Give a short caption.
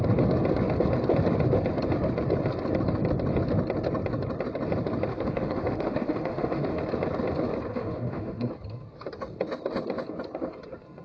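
4-inch scale McLaren steam traction engine running as it is driven, with a fast, even mechanical beat.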